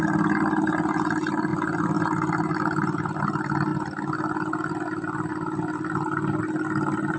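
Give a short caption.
An engine running steadily, a constant low drone with no change in pitch.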